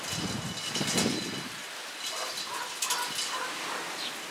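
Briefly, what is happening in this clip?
Leaves and twigs of an elm bonsai rustling and crackling as its branches are handled and moved.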